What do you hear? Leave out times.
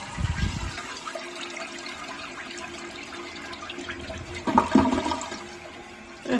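Kohler San Raphael one-piece toilet flushing: water rushes from the tank and swirls down the bowl while the tank refills.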